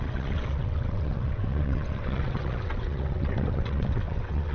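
Wind buffeting the microphone in a steady low rumble, with choppy water lapping around a kayak.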